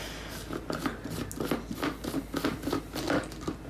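Screw-on plastic lid of a shaker cup being twisted off, giving a string of irregular sharp plastic clicks and scrapes.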